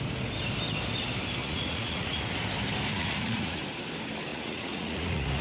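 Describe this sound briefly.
Town street traffic: car engines running on the road.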